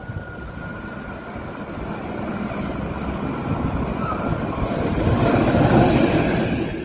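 Vintage electric railcar approaching and passing close on its track, its wheel and running noise growing steadily louder to a peak about five and a half seconds in, with a faint steady whine in the first half. The sound cuts off suddenly near the end.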